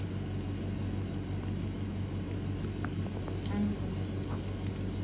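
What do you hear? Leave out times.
Steady low machine hum.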